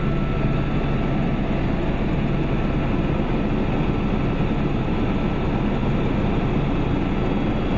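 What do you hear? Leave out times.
Small aircraft's engine and propeller running at a steady cruise, a constant loud drone heard from inside the cabin.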